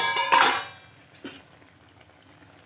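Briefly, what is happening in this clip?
Gulgulas deep-frying in ghee in a kadai: a low steady sizzle with a few faint pops.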